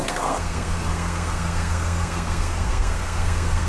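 A man's short "woo", then a steady low hum of road traffic that carries on outside.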